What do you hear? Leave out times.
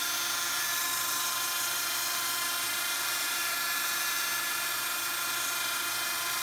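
Dremel rotary tool running steadily at high speed, spinning an ABS plastic rod against the seam of two ABS pieces to friction-stir weld them together. A constant high whine with no change in speed.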